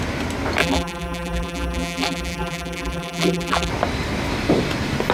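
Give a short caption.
Farrier's hand tools working a horse's hoof.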